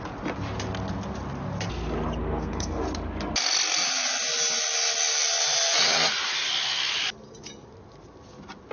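Angle grinder cutting 10mm steel rebar: quieter handling sounds for about four seconds, then a loud, steady cutting hiss lasting about three and a half seconds that ends with the disc's pitch falling briefly before it stops.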